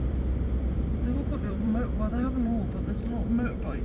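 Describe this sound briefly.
Cabin sound of a Mini Cooper S with a 2.0-litre turbo engine being driven at a steady speed: an even engine hum and road noise.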